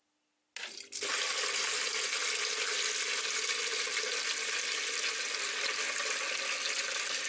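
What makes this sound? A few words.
water pump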